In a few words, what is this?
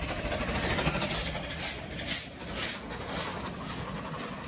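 steam train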